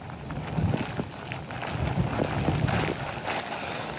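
Tropical-storm wind gusting against an outdoor field microphone, heard as an uneven, buffeting low rumble.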